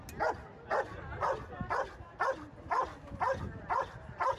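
Belgian Malinois barking at a decoy in a blind, steady and rhythmic at about two barks a second: the bark-and-hold guard of the French Ring search exercise.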